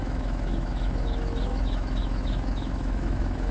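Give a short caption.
Truck engine running steadily to power the hydraulic boom of a truck-mounted aerial work platform as it lifts the basket, a steady low rumble with a faint hum.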